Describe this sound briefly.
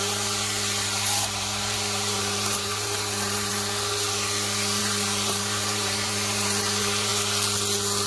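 Ryobi 40V HP brushless string trimmer, its motor mounted directly at the head, running at a steady speed while the line whips through dry grass and weeds, with clicks and knocks as it hits debris.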